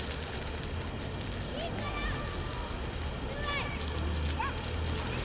Springbrunnen vor dem Bundeshaus
Springbrunnen, Bundeshaus, Bundesplatz, Juchzger durch die Wasserfontänen, urbane Geräusche, verspielte Atmosphäre bei warmem Wetter
10 June 2011, ~17:00